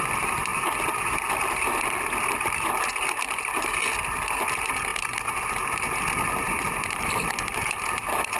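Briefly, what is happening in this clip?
Mountain bike riding fast down a rocky, loose-stone trail, heard from an action camera on the rider: tyres crunching over gravel with constant rattling and knocks from the bike, mixed with wind rumble on the microphone.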